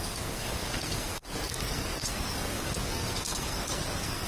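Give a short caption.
Outdoor background with a steady high-pitched whine and scattered short, sharp ticks.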